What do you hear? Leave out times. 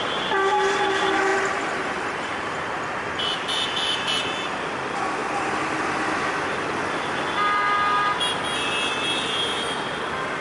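Steady road-traffic noise with several short vehicle-horn toots over it.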